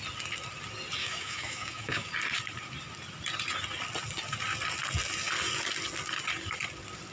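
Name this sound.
spit roast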